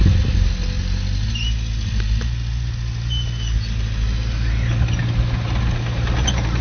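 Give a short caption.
Small bulldozer's diesel engine running.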